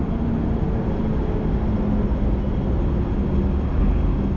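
City street traffic noise: a steady low engine rumble with a faint continuous hum.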